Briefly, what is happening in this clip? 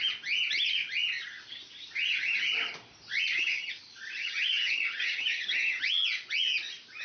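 A flock of cockatiels in a colony aviary calling nonstop, a dense overlapping chatter of short, high chirps and squawks.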